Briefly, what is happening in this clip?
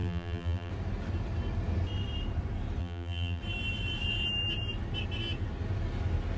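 Steady low rumble of a vehicle driving through city traffic, heard from inside it.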